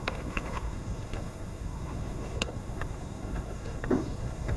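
A person eating: scattered faint clicks and crunches of chewing, over a steady high hum.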